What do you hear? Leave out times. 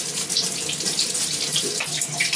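Kitchen tap running into a stainless-steel sink as green onions are rinsed under the stream.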